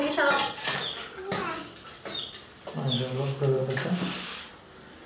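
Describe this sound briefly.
People's voices.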